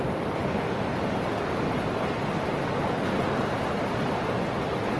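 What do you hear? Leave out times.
Fast mountain river rushing over rocks in rapids, a steady, unbroken water noise.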